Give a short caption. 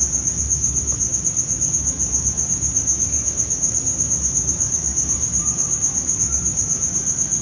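A cricket chirping in a rapid, even pulse on one high pitch, over a faint low hum.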